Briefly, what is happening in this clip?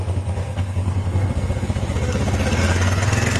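Motorcycle engine running as the bike pulls away carrying a rider and a passenger.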